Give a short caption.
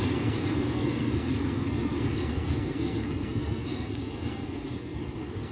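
Freight train of cement tank wagons rolling on the rails, a steady low rumble of wheels with a few faint clicks. It fades steadily as the last wagons pull away.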